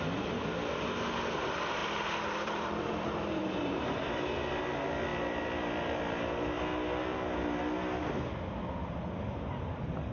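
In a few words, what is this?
race car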